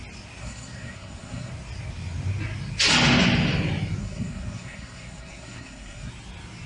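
A sudden loud whooshing rush about two and a half seconds in, fading away over a second or so.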